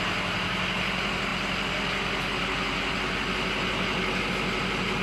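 Electric shop fan running with a steady hum and airy hiss.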